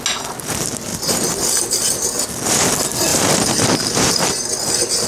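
Wire whisk stirring a dry flour mixture in a mixing bowl: a run of uneven swishing, scraping strokes, with a sharp click near the start.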